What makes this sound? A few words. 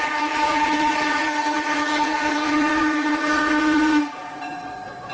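steam locomotive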